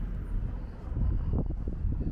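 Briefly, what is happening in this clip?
Low rumble of wind buffeting the camera microphone during a walk outdoors.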